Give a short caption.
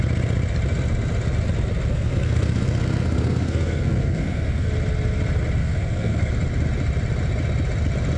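Harley-Davidson Shovelhead V-twin engine running steadily as the motorcycle cruises along the road, heard from the handlebars.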